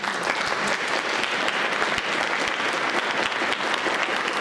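Small audience applauding, the clapping breaking out all at once and holding steady.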